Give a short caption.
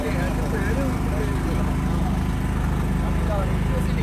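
A small engine on the boat running steadily with an even hum.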